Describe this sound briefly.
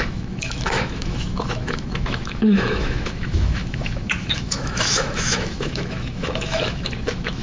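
Close-miked mukbang eating of spicy instant ramen noodles in broth: several short, loud slurps of noodles spread through, with wet chewing between them.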